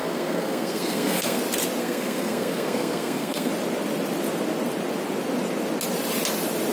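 Metal spatula clicking against a steel kadhai five or so times as poha (flattened rice) is stirred and tossed, over a steady background hiss.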